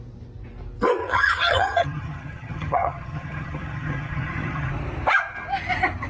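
A dog barking in short outbursts, once about a second in and again in a cluster near the end, over a steady low hiss.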